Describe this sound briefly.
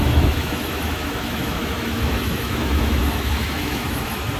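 Open-sided tour tram running slowly, heard from a passenger seat: a steady vehicle rumble with a low throb that swells and eases several times.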